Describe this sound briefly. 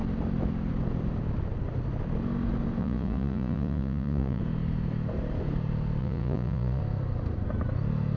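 Honda CBR500R's parallel-twin engine heard from the rider's seat.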